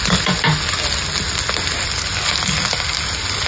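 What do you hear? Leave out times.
Chopped chilies sizzling steadily in hot oil in a steel wok.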